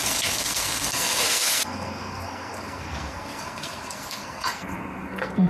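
Chicken broth poured into a hot pot of bulgur toasted in ghee, sizzling and hissing louder for about two seconds, then cut off suddenly. After that, a quiet stretch with a couple of faint clicks.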